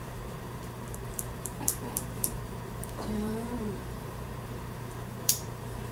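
A few sharp, light clicks, a cluster about one and a half to two and a half seconds in and a louder single one near the end, from plastic makeup items being handled. Between them, about three seconds in, comes one short pitched sound under a second long that bends upward at its end.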